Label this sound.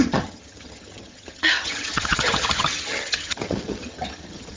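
spray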